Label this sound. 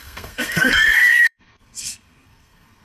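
dog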